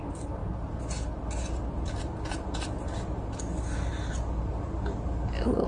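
Small cleaning brush scratching and flicking cut hair out of the cutting head of a Split-Ender Pro 2 split-end trimmer: a quick, irregular series of short scraping strokes. A brief pitched sound comes near the end.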